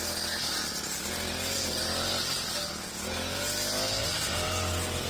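Petrol brush cutter (grass-cutting machine) running steadily, its engine whine slowly rising and falling in pitch as it cuts.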